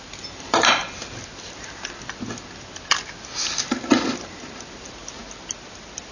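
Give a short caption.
Verge-escapement fusee pocket watch ticking quickly and evenly.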